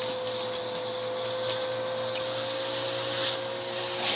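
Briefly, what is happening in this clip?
Bissell CleanView vacuum running steadily through its crevice tool, sucking jigsaw puzzle pieces off carpet. There is a constant motor whine, a rush of air that swells and eases as the nozzle moves, and scattered clicks as pieces go up the tool.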